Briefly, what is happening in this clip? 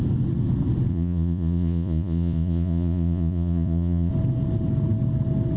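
Steady cabin drone of a Boeing 777-300ER in descent, heard from a window seat over the wing: airflow and engine noise, strongest low down.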